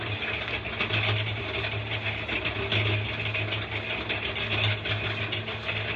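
A motor or engine running steadily, with a low hum that swells and fades every second or two.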